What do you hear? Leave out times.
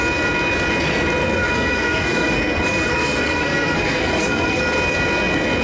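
KiwiRail freight wagons rolling past, their wheels clattering on the rails, with several steady high ringing tones over the rumble.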